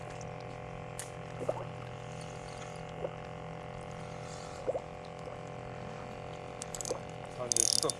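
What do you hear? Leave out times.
Water dripping in a few scattered plinks over a steady low hum.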